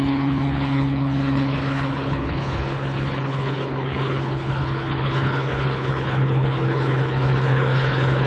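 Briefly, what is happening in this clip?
Single-engine floatplane's propeller engine at take-off power, a drone that slowly fades as the plane climbs away. A steady low hum runs beneath it.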